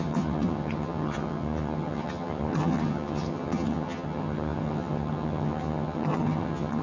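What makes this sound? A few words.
medicine ball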